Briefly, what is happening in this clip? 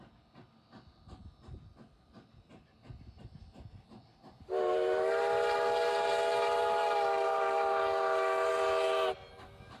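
Steam whistle of 2-8-0 Consolidation locomotive No. 93 blowing four blasts, long, long, short, long: the grade-crossing signal.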